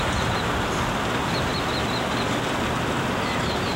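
Steady outdoor rushing noise under an approaching thunderstorm. Over it a small bird chirps in three short runs of quick, high notes: one near the start, one in the middle and one near the end.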